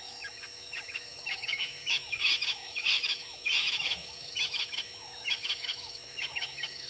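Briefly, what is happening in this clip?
Wild birds calling in the bush.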